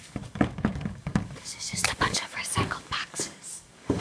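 A person whispering while handling a sheet of paper, with short rustles and scratches throughout.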